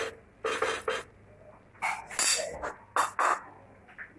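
A metal spoon scraping and clinking against a frying pan while spreading filling over dough, in a series of short scrapes with a sharp clink about two and a half seconds in and two more just after three seconds.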